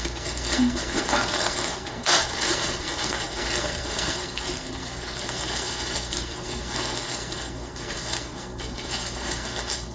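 Gift packaging being handled, with soft crinkling and rustling and one sharp click about two and a half seconds in.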